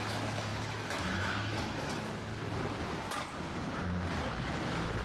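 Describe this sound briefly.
Steady road and vehicle noise, a rumble of engines and traffic.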